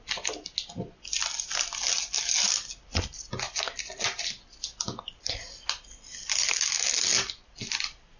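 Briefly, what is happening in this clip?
Masking tape being peeled off the edges of a painting on paper: a dry ripping noise in three main pulls.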